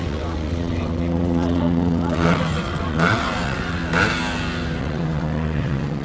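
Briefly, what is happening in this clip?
Trials motorcycle engine running and being blipped as the rider works over the rocks and logs of the section, its pitch rising and falling sharply a few times and holding a steady note in between.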